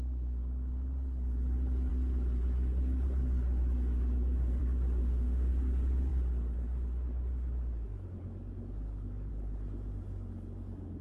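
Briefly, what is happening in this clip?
Personal watercraft (jet ski) engine running with a steady low drone.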